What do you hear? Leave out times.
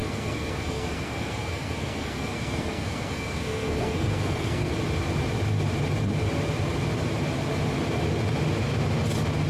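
Cummins ISL9 inline-six diesel of a 2011 NABI 40-foot transit bus heard from inside the bus, running steadily under way.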